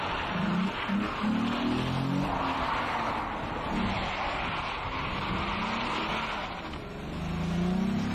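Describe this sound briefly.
Drift car engine revving up and down again and again, with tyres squealing and skidding through the slides.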